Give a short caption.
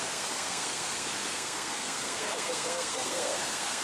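Floodwater rushing: fast, churning storm water from a stream over its banks, pouring across a street in a steady rush.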